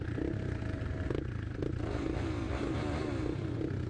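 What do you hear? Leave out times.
Sport quad (ATV) engines running on the move in a group, the onboard quad's engine pitch rising and falling as the throttle is worked.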